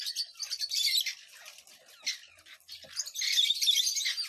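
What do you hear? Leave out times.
Grey francolins (teetar) calling.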